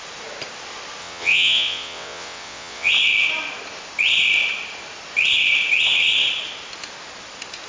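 Five short hisses of compressed air from the pneumatic glue-dispensing head of a mouse trap glue board making machine. Each starts sharply and fades over about half a second, and the last two come close together. Faint small clicks follow near the end.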